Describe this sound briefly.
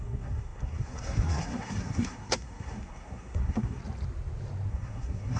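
Wind buffeting the microphone on a small boat at sea, a heavy steady rumble, with a few sharp knocks from handling tackle.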